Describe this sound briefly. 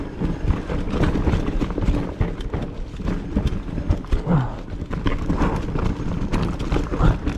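Marin Rift Zone 3 full-suspension mountain bike clattering at speed down a rough, root- and rock-strewn trail, a continuous rapid rattle of knocks from tyres, frame and suspension over the ground.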